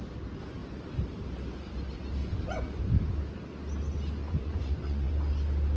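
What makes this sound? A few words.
dog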